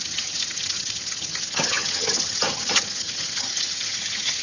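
Breadcrumbed sardines sizzling in hot butter in a frying pan, a steady hiss, while they are basted with a metal spoon; several sharp clicks of the spoon against the pan about two to three seconds in.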